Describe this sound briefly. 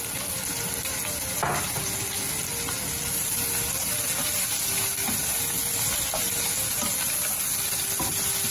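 Potato strips and peppers sizzling as they fry in a saucepan, with a wooden spoon stirring and knocking against the pan now and then.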